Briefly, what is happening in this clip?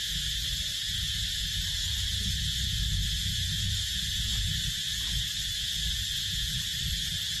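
Steady high-pitched drone of insects, with a low rumble underneath.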